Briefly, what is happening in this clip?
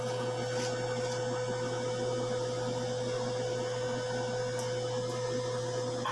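A steady machine hum with a constant tone, like a motor or fan running.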